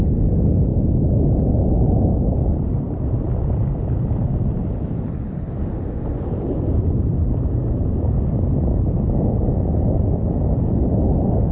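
Wind buffeting an action camera's microphone on a fast run down a ski slope at about 55–66 km/h: a steady, loud low rumble that eases slightly about five and a half seconds in.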